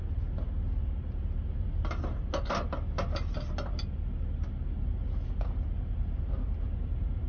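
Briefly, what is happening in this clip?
Steady low rumble.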